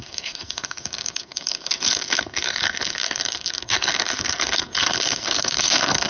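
Foil wrapper of a baseball card pack crinkling and tearing as it is opened by hand, with cards shuffled and tapped. It gets louder about one and a half seconds in and is loudest from about four and a half seconds in.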